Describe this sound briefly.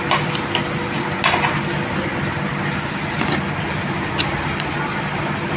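A spoon clicking and tapping against a plastic food container as syrup-soaked bread slices are pressed into place: a handful of light clicks.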